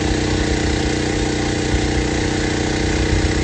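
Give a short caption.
DJI Agras T30 spray drone's rotors humming steadily in flight while spraying.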